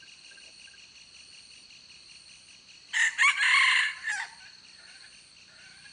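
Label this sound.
rooster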